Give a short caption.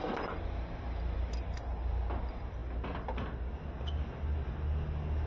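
Handling of a washing machine and its corrugated plastic drain hose: several short scrapes and rubs, over a steady low hum.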